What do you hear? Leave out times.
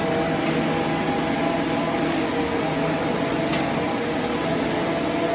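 Wheel loader's diesel engine running at a steady speed: a constant low rumble with several steady tones that do not rise or fall.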